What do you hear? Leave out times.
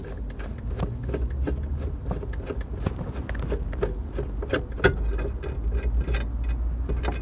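Scattered small clicks and knocks of hand tools and parts being handled while dashboard console screws are undone, over a low steady rumble.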